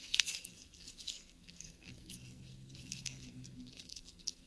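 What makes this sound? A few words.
oyster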